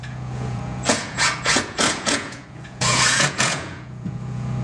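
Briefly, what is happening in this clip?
Cordless drill driving screws to fasten a metal breaker panel box to a wooden stud, running in several short bursts. A steady low hum sits underneath.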